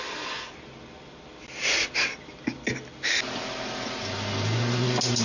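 A cat hissing in a few short, sharp bursts about one and a half seconds in. About a second later a cat gives a low, drawn-out growling yowl.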